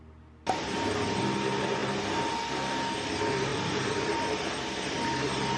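A household electric appliance motor switched on about half a second in, running steadily at full speed with a loud hiss and a steady whine, then switched off near the end, its pitch falling as it winds down.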